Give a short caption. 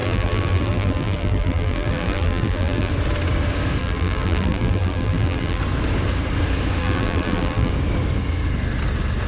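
KTM 1290 Super Adventure's big V-twin running steadily on a gravel road, with wind rush and the crunch of tyres on gravel.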